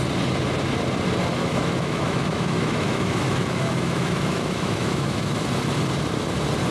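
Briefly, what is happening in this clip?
Boeing B-17's four Wright R-1820 Cyclone nine-cylinder radial engines and propellers running steadily at taxiing power, a continuous deep engine rumble.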